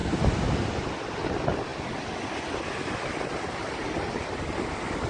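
Waves breaking and washing up the beach, with wind buffeting the microphone in gusts.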